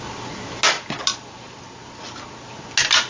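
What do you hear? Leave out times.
Sharp clicks and taps of stamping supplies being handled on a tabletop, likely the rubber stamp set down and the rainbow ink pad moved away.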